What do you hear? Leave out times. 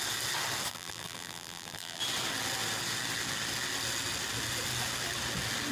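Steady whirring hiss of a sky bicycle's pulley trolley rolling along its steel cable.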